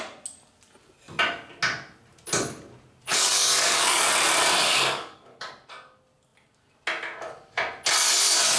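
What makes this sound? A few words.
power drill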